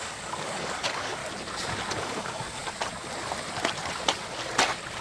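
Elephants moving in a mud wallow: wet mud squelching and sloshing, with a few short sharp clicks and small splashes scattered through.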